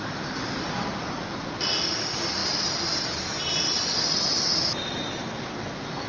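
Steady road traffic noise, with a high-pitched hiss laid over it from about one and a half seconds in until about four and a half seconds in.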